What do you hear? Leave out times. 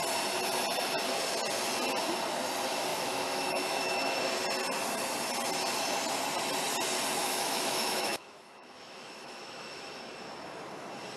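Jet aircraft engines running: a steady rushing noise with a high whine.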